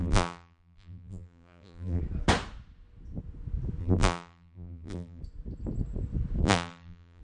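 A .40 S&W semi-automatic pistol fired in slow, deliberate single shots, five in all, about two seconds apart, each shot ringing briefly off the indoor range walls. Fainter knocks come between the shots.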